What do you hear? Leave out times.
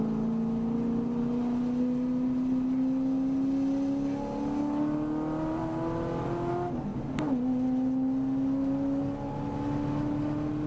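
V8 Supercar's V8 engine heard from inside the cabin, pulling hard under acceleration.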